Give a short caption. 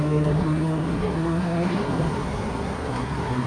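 Diesel locomotive of a passenger train approaching: a low engine rumble that grows slowly louder.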